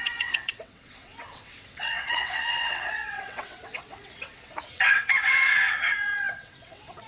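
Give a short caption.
Hatch gamefowl roosters crowing repeatedly.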